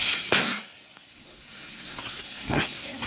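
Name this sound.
toy train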